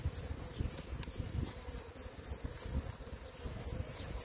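Honeybees buzzing around an open hive, under a steady high insect chirp that repeats about five times a second and an uneven low rumble.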